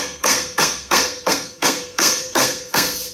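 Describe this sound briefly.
Rubber mallet repeatedly striking a half-inch tab of 26-gauge galvanized sheet metal held under a clamped wooden board, folding the tab over.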